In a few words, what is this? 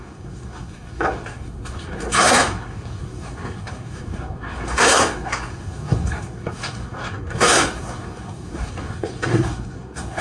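digging tool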